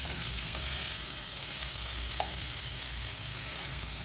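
Onions, green chillies and chopped vegetables frying in oil in a non-stick kadhai with a steady, faint sizzle while a spatula stirs them, with a few light scrapes and taps.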